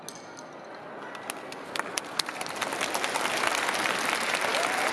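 Audience applauding at the end of a drum performance. The clapping starts sparse about two seconds in and swells, and a voice calls out near the end.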